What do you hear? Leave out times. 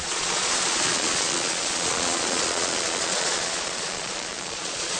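Small waves washing onto a cobble beach: a steady surf wash that swells and eases.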